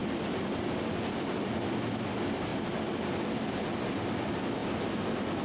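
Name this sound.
hydraulic press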